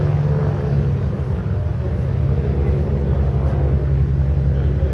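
A piston engine running steadily at a constant speed, giving a low, even rumble.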